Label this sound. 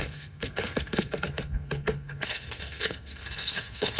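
plastic packaging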